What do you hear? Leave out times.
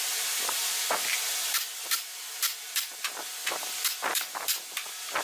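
Steady hiss of compressed air from a pneumatic brad nailer and its air hose.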